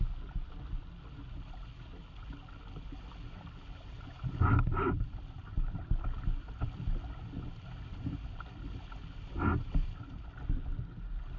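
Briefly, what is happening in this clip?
Water rushing and gurgling along the hull and outriggers of a Hobie Tandem Island sailing trimaran under way, with wind buffeting the microphone.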